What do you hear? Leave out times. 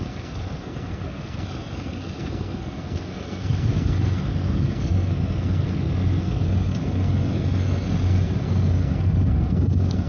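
Kubota combine harvester running steadily while it cuts and threshes rice.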